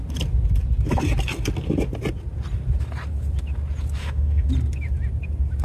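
Split firewood knocking and scraping as it is moved around in the firebox of a trailer-mounted barrel smoker, with a cluster of knocks about a second and a half to two seconds in and another near the end, over a steady low rumble.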